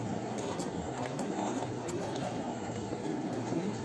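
Soft squishing and a few faint clicks of rice being mixed by hand and chewed, over a steady background hiss.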